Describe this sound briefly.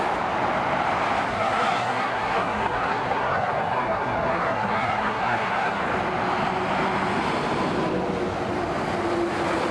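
Steady motorway traffic: tyre roar and engines of lorries and cars passing below.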